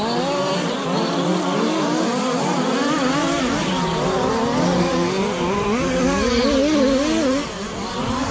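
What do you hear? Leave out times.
Radio-controlled short-course trucks racing, their motors whining at many overlapping pitches that rise and fall as the trucks accelerate and brake around the track.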